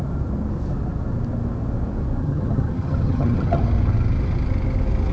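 A van driving past close by, its engine and tyres rumbling and growing louder toward the end, over steady street traffic.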